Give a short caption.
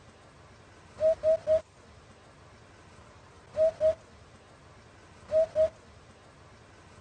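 Eurasian hoopoe calling.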